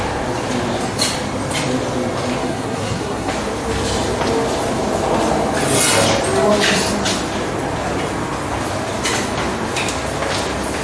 stere-atmo-schoeps-m-s-office
indoors office sounds empty space
indoors, office, sounds